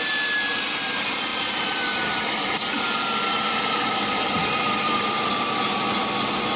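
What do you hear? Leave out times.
Dual HSD router spindles of a CNC router running at high speed while routing aluminium composite panel: a steady high whine over a loud hiss of cutting.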